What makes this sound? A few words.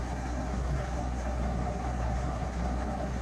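crane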